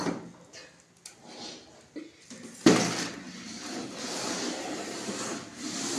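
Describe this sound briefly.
Plastic spin-mop bucket knocked and pushed across a tiled floor.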